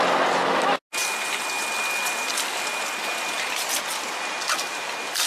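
Water churning in an outdoor penguin pool with a low hum, cut off suddenly about half a second in. After the cut comes a steady outdoor hiss with a faint high whine and a couple of short clicks near the end.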